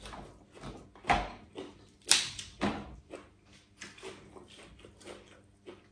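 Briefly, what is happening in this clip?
Close chewing and crunching of crispy fried pork belly: a run of short, sharp crackles and crunches.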